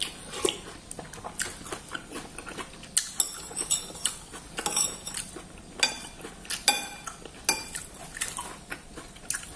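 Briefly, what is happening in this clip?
Eating sounds at close range: a metal spoon clinking against a ceramic soup bowl, with chewing.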